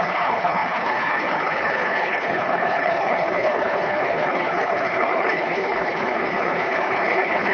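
O-gauge model freight train running past on three-rail track: a steady rolling rumble of wheels on the rails with a faint high whine.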